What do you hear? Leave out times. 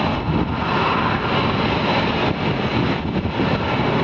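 Lockheed Martin F-22 Raptor fighters taxiing, their twin Pratt & Whitney F119 turbofan engines running at low power with a steady rumble and a high whine.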